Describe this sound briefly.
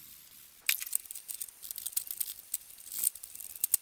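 Small brake caliper parts being swished and moved about in a bucket of liquid degreaser, making irregular splashes, drips and small clinks.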